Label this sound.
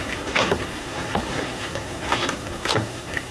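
knocks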